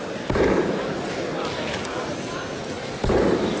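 Two steel-tip darts thudding into a bristle dartboard, about two and a half seconds apart, over a low hall murmur.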